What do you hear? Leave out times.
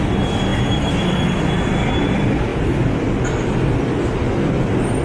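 Subway train running beneath the street, heard from street level as a steady low rumble.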